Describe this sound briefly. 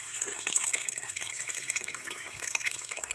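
Water gushing from a pipe spout into a plastic bucket as it fills.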